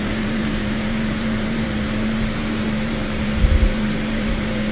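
Steady background hiss with a constant low electrical-sounding hum, and a brief low thump about three and a half seconds in.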